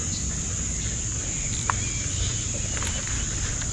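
A steady, high-pitched insect drone at dusk, over a low rumble, with a couple of faint clicks.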